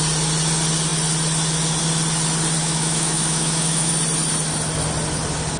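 Wood-Mizer LT15 Wide band sawmill cutting through an olive log: a steady hiss of the band blade in the wood over the even drone of the mill's motor. It stops abruptly near the end.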